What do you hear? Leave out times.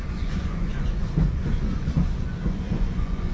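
Steady low rumble of a passenger train running, heard from inside the carriage.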